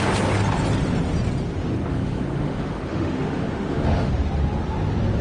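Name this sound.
car crash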